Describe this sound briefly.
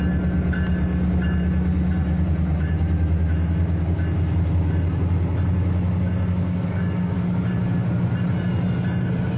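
MARC commuter train passing close by.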